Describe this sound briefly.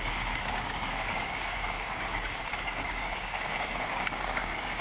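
E-bike riding along a packed snow trail: a steady rumble of tyres rolling and rattling over the snow, with wind rushing on the bike-mounted camera's microphone.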